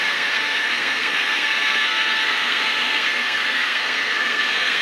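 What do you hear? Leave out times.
Model Union Pacific diesel locomotives running past, their motors and gear drives whirring steadily and slowly fading as the train moves on.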